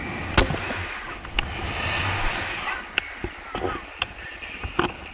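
Wind buffeting the camera microphone of a paraglider in flight, a steady low rumble with gusty dropouts. A sharp click about half a second in and a few fainter clicks follow.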